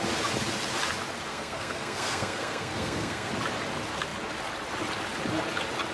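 Sea waves swelling and washing, with wind over the water, and a few faint clicks in the second half.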